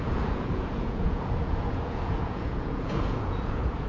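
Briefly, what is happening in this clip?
Road traffic going by.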